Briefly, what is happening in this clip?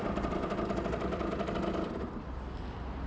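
50cc motorbike engines running and revving, their pitch rising and falling as they speed up and slow down.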